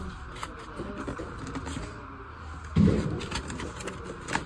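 Cardboard box of a silicone popcorn maker being handled: scattered light taps and clicks of fingers on the carton, with one louder bump a little past two and a half seconds in.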